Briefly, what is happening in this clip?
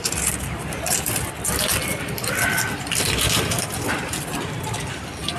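Hard-boiled eggshells being cracked and peeled by hand over a steel bowl of water: scattered small, quiet clicks and crackles.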